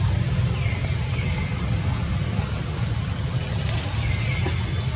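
Outdoor background noise: a steady low rumble, with three faint, short high calls that fall in pitch.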